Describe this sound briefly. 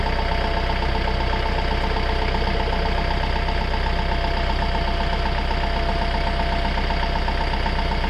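Compact tractor's diesel engine idling steadily while the front loader's hydraulics lift and curl the bucket.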